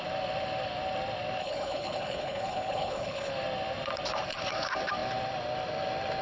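Small 12-volt DC motor of a fire tornado rig, overvolted to 32 volts, running with a steady, slightly wavering whine over the hiss of the spinning flame. A quick run of sharp clicks comes about four seconds in.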